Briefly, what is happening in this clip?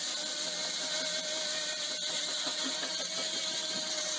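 A machine running steadily, with an even high hiss over a steady hum-tone; it switched on abruptly just before.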